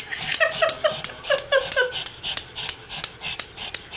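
A pug whining in six short, falling yips in quick succession in the first two seconds, over a fast, even clicking of about four clicks a second.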